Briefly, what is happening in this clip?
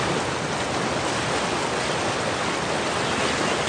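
Small sea waves washing onto a sandy beach.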